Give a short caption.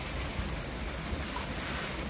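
Water spraying from a garden hose over rows of potted plants.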